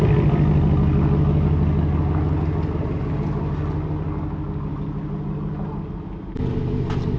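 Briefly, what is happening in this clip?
Pickup truck engine running, heard in several stretches joined by abrupt cuts.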